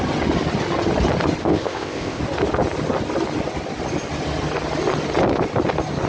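Wind buffeting the phone's microphone in an open Ferris wheel gondola: a low rumbling noise with louder gusts about one and a half and five and a half seconds in.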